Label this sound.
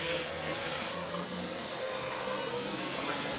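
truck engine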